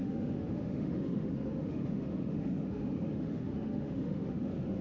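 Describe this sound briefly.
Steady jet engine and rolling noise heard inside the cabin of an Airbus A320 moving on the ground, with the engines at low power: an even, low rumble that neither rises nor falls.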